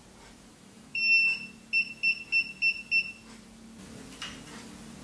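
Xiaomi electric scooter's warning beeper: one longer high-pitched beep, then five short beeps at about three a second. This is the error 15 alarm, raised because the brake lever's magnet is out of line with its sensor. A few faint clicks follow.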